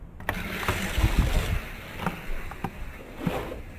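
A die-cast Hot Wheels car released from a starting gate with a sharp click about half a second in, then rolling down orange plastic Hot Wheels track with a steady rushing rattle and a few sharp clicks along the way.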